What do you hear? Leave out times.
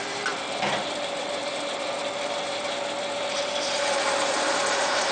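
Small Jet TL-25 turret lathe running.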